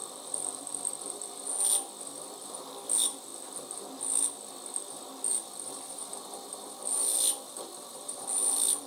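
High-speed milling spindle on a benchtop lathe drilling a 6 mm hole in aluminium: a steady high whine under a lower running noise, with louder bursts of cutting noise roughly once a second.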